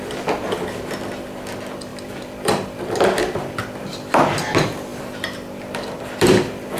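Stanley knife cutting around a pattern in vegetable-tanned leather: a handful of short, sharp clicks and scrapes of the blade and the leather, spaced out over a few seconds, with the sharpest near the end.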